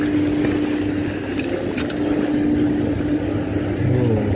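A steady engine drone held at one low pitch over outdoor noise, with a few light clicks about two seconds in.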